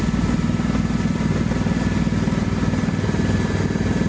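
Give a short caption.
Helicopter engine and rotor running steadily in flight, heard from inside the cabin: a loud low drone with a thin high whine over it.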